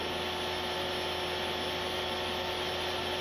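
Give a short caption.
Turboprop airliner cabin noise heard from the cockpit: engines and propellers giving a steady drone with a constant low hum and a steady mid-pitched tone, mixed with airflow hiss, unchanging throughout.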